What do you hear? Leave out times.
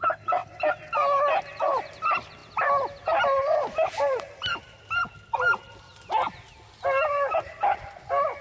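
A pack of hounds baying together, many overlapping bawls and yelps almost without pause, as they run a scent line.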